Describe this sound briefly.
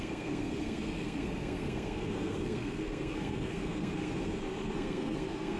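Athens Metro Line 3 train running through a tunnel, heard from inside the car.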